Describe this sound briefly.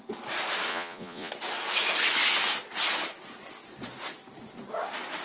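A cardboard shipping box being cut open with a knife and handled: scraping and rustling of blade, tape and cardboard.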